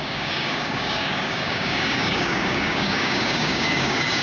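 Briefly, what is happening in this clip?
Airbus A320 jet airliner on landing approach flying low overhead.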